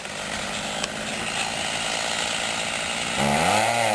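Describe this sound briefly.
Two-stroke chainsaw cutting into a tree trunk during a felling cut. The engine revs rise and fall again and again as the throttle is worked.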